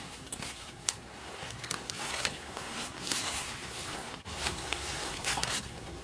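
Irregular rustling and crunching, like footsteps through dry leaf litter, with a single sharp click about half a second in.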